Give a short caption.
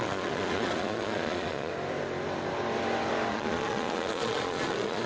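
A field of dirt late model race cars with crate V8 engines running laps at speed.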